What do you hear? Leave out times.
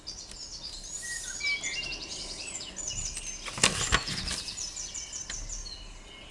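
Birds chirping and trilling, short rising and falling calls and quick trills coming and going, over a faint steady background.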